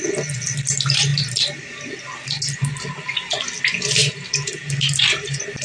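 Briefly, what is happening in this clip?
A bathroom sink tap is turned on, and water runs and splashes into the ceramic basin as hands are washed under the stream.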